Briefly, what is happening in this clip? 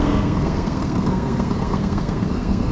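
City street traffic: motor vehicles passing.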